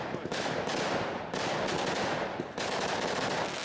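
Professional fireworks display heard close to the firing site: a dense, unbroken run of shell bursts, several bangs a second, over continuous crackling from crackling-star effects.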